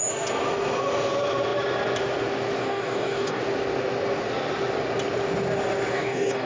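Handheld ultrasonic plastic welder pressed against a plastic tank, giving a loud, piercing high-pitched squeal for just under a second at the start and a second, shorter squeal near the end. A steady low hum runs between the bursts.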